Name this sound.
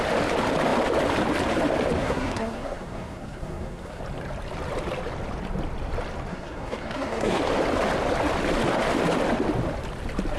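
ocean waves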